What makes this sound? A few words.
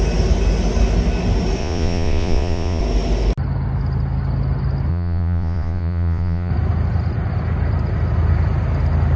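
diesel locomotive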